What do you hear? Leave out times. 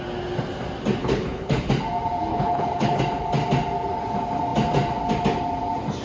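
JR East E231 series 0 electric commuter train pulling out and sounding its horn.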